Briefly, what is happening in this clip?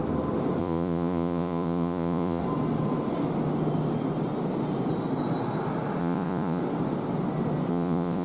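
Kintetsu electric train running into a station and slowing to a stop alongside the platform: a loud, steady running noise of wheels and motors.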